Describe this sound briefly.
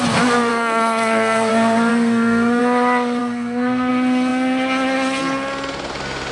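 Peugeot 306 Maxi rally car's naturally aspirated four-cylinder engine at full throttle, its pitch climbing and dropping again and again as it shifts through the gears on several passes.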